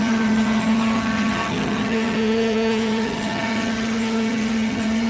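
Hydraulic baler's electric motor and pump running with a steady hum.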